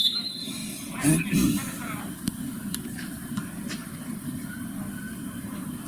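A football kicked with a sharp thud, followed by a brief high ringing tone lasting under a second. About a second and a half later comes a short shout from a player, then only faint background chatter.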